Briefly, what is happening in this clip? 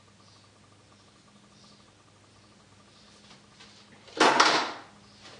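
Hairdressing scissors snipping through a thick bundle of long hair.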